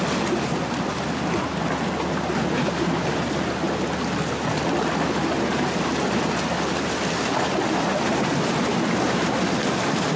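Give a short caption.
Steady rush of churning water from the paddle wheels of the paddle steamer Vevey as it comes in, slowly growing louder, with rain pattering.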